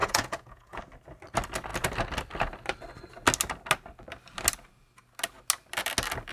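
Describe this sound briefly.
Irregular clicks and knocks of the Tandy Model 200's plastic case and display lid being handled and pressed together while its LCD ribbon cable is fitted, some in short rattling clusters.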